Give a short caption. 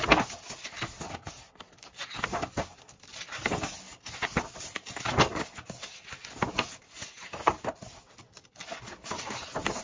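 Hands handling a plastic toy fire truck.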